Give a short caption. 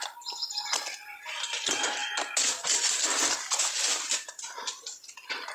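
Leaves and stems of dense bankside undergrowth rustling and brushing as someone pushes through it.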